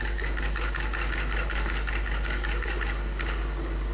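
Computer keyboard keys clicking in a fast, even run for about three seconds, then one more click, over a steady low electrical hum.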